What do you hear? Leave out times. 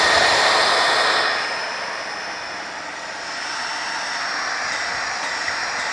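Corded electric hand drill running steadily, its long bit boring into the trunk of a palm, with a held whine.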